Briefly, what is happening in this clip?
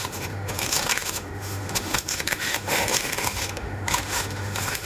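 Parchment paper crinkling and rustling as a hand pats and spreads flour over sourdough dough in a paper-lined stoneware pot.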